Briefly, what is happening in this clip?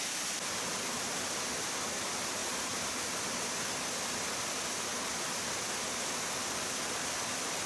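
Steady rushing water.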